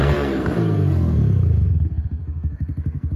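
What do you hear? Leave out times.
2018 Honda Grom's 125 cc single-cylinder four-stroke engine breathing through a Yoshimura full exhaust with carbon muffler, idling steadily.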